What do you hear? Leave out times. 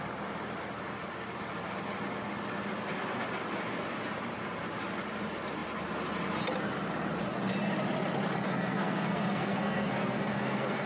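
Narrow-gauge diesel locomotive running along the track, its engine noise swelling with scattered sharp clicks and rattles from the running gear.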